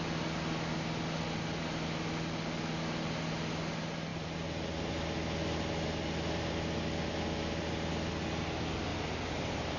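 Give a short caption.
Cabin drone of a Piper Arrow's single piston engine and propeller in flight: a loud, steady hum that shifts slightly in tone a couple of times.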